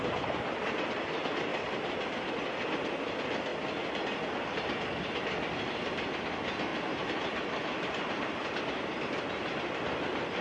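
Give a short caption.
Intermodal container train's railcars rolling past, a steady unbroken noise of steel wheels on the rails.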